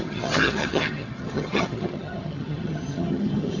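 A man reacting to a harsh shot of liquor: a few short sharp sounds early on, then a low, drawn-out groan of his voice near the end.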